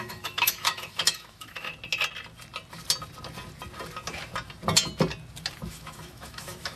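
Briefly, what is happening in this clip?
Scattered metal clinks, taps and knocks as a new wheel hub and bearing assembly is worked onto the steering knuckle and its bolts are handled and threaded in.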